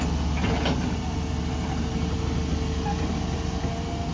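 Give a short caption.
Hydraulic excavator at work: its diesel engine runs with a low drone that grows louder for long spells, while the steel bucket scrapes and drops gravelly sand and earth, with frequent sharp clanks and knocks of stones.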